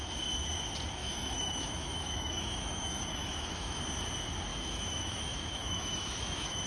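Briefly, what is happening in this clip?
Riding a bicycle: steady low wind rumble on the microphone and tyre noise.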